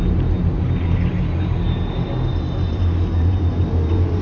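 Steady low rumble with a faint, steady high whine above it.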